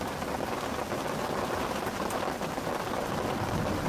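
Heavy rain falling steadily: a dense hiss with many small sharp ticks of drops striking.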